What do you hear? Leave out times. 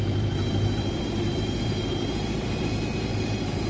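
Engine of a farm tractor hauling a load of rice sacks, running steadily as it drives along a dirt road.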